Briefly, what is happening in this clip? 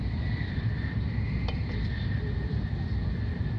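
Shinkansen train running at speed, heard inside the passenger cabin.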